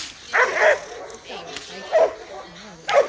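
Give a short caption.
Seven-month-old Airedale terrier barking repeatedly at the decoy during bite-work agitation, about a dozen short barks, many in quick pairs. A few sharp cracks sound among them.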